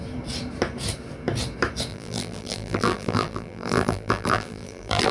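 Scissors cutting through white faux fur fabric: a run of short, irregular snips that grow louder, the loudest cluster about four and a half seconds in.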